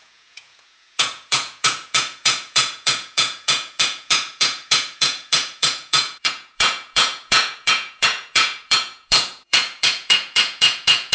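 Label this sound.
hammer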